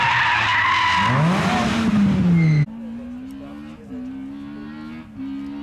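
Opel Astra rally car's engine drops in pitch as it comes into a bend, then revs up hard, with a high steady squeal over it. After a sudden cut about two and a half seconds in, a quieter rally car engine accelerates through the gears, its note climbing in each gear with a shift roughly every second and a bit.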